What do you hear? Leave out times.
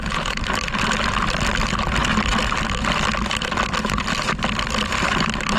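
A motor scooter riding at speed through heavy rain: a steady hiss of rain and road spray over a low rumble from the engine and the wind. Many small ticks, likely raindrops striking the camera, run through it.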